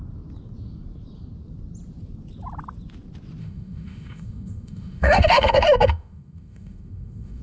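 A wild turkey gobbles once, close and loud, a rapid rattling call lasting just under a second about four and a half seconds in. Two short rising notes come before it.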